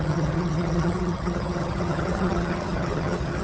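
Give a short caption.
Electric e-bike motor whining while riding.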